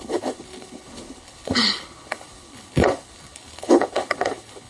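Scattered small clicks and taps of plastic Littlest Pet Shop figurines being handled against wooden toy furniture, the sharpest a little after three seconds in and a quick cluster near four seconds.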